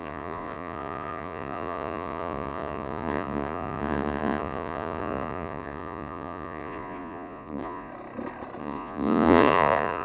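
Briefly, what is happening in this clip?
Dirt bike engine running under the rider's throttle, its pitch rising and falling.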